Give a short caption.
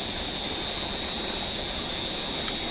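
Steady rush of running water, with a steady high-pitched whine over it.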